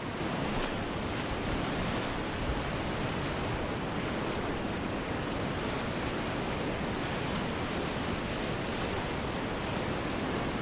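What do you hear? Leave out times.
Whitewater rapids rushing steadily and loudly.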